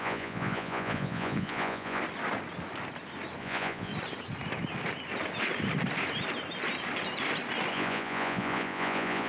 Gießen, Deutschland - Folded parasols
Good Friday on the Landesgartenschau: No staff (except for security), no other visitors. An alley of folded parasols, wind blowing, another distant plane, a car alarm going off somewhere in the streets. Recorded with an iphone4, Tascam PCM app.
Giessen, Germany, 18 April 2014